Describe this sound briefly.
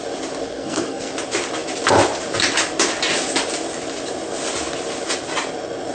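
A cat moving about inside a cardboard box, its paws and body scuffing and bumping the cardboard.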